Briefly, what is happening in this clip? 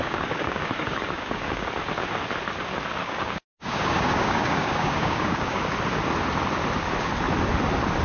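Steady rain falling, with many fine drop hits pattering through the noise.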